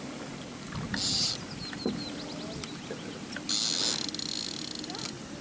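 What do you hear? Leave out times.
Three short hissing bursts.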